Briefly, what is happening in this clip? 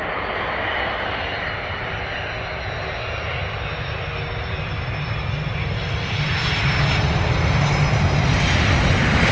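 Jet airliner engines running.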